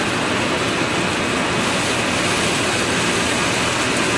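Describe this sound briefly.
Over-the-stove range-hood exhaust fan running with a steady rushing noise and a thin high tone in it, mixed with black beans simmering in a skillet as their liquid cooks down.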